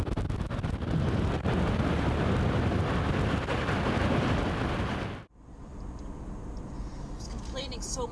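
Rushing wind and road noise on a camera microphone held at the window of a car moving along a dirt road, cutting off suddenly about halfway through. Then the quieter steady hum of the car's engine and tyres heard inside the cabin, with faint voices near the end.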